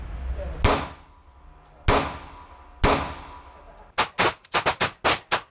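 Smith & Wesson M&P Shield 9mm pistol firing. Single shots about a second apart each ring on in the indoor range, then a quick string of about ten shots follows near the end.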